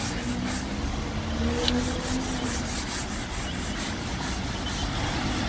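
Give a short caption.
A string mop and a flat-pad mop rubbing back and forth over wet ceramic tiles, a steady scrubbing, with low traffic rumble underneath.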